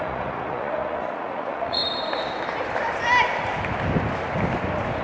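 Youth football match: shouts and calls from players and spectators over an open-air hiss, with a short, flat, high whistle a little over one and a half seconds in and two dull thumps about a second later.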